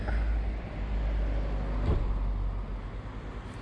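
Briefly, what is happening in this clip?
Road traffic on a town street: cars passing.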